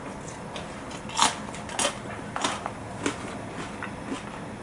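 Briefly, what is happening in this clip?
Wooden spoon clicking and scraping against a small bowl of rice porridge as it is handled and scooped.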